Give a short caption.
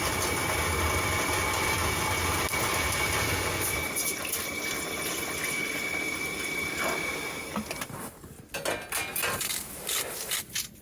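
Two-burner camp stove running with a low steady rumble, with a couple of light clicks of cookware.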